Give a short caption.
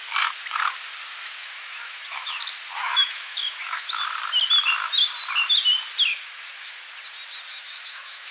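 Small birds chirping and calling: scattered short chirps and whistled notes.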